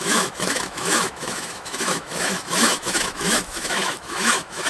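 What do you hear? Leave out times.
Bushcraft bow saw with a bent-branch frame cutting through a fallen conifer log.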